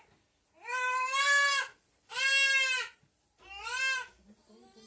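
A goat kid bleating loudly over and over in high, drawn-out cries. There are about four long calls a little over a second apart, and a lower, fainter one near the end.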